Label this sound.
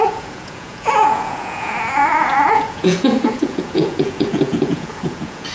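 baby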